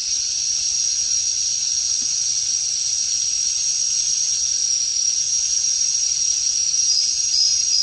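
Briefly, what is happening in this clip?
Night chorus of crickets and other insects: steady high trills layered with pulsing calls.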